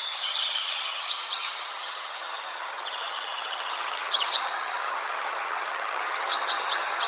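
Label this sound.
bird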